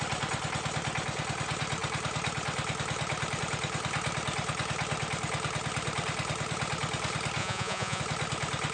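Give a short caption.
An engine driving the water-well drilling rig, running steadily with a fast, even chug and no change in speed.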